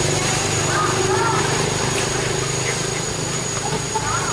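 A young macaque giving faint, short squeaky calls that rise and fall, a couple about a second in and a few more near the end, over a low steady engine hum.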